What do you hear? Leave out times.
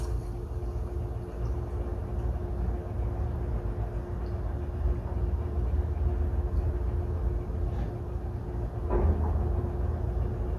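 Diesel fuel pouring from a plastic jerry can's spout into a glass beaker, splashing into the liquid.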